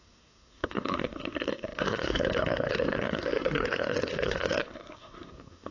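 Molten aluminium poured into a sand-packed can mould, crackling and spitting as flames flare up out of the mould. The crackling starts about a second in, is loudest for the next few seconds, and eases off near the end.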